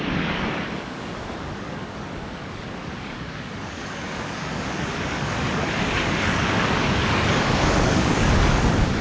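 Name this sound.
ocean waves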